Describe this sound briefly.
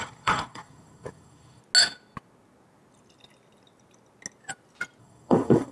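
A glass whisky bottle and a nosing glass being handled. The cork stopper is drawn out with a few soft knocks and clicks.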